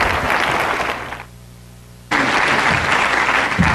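Audience applauding. The applause fades out about one and a half seconds in, leaves a short gap of near silence with a faint hum, then cuts back in abruptly and carries on.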